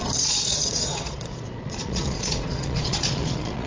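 Light clinking and jingling of small hard objects being handled, loudest about half a second in, then scattered small clicks, over a steady low hum.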